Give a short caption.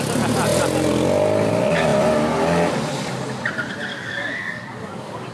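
BMW RT-P police motorcycle's boxer-twin engine revving up and dropping back again and again as it is ridden hard through tight cone turns, with short tire squeals between the revs.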